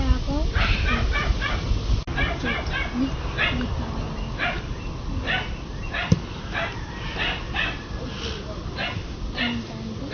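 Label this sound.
dog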